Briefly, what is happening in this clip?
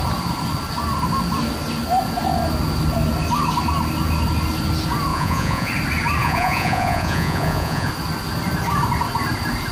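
Birds calling over and over in short warbling phrases.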